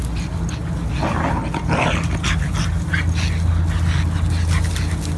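A dog panting in short breaths, with scattered small clicks over a steady low hum.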